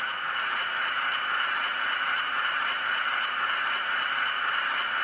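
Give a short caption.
Class 40 diesel engine sound from a Zimo DCC sound decoder, played through the small speaker built into an N gauge model locomotive standing still.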